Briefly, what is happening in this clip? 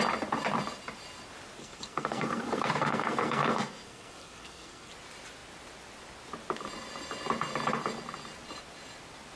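Homemade hand-cranked wooden yarn winder running, its wooden gear teeth clattering rapidly as the crank is turned and twine winds onto the spinning ball.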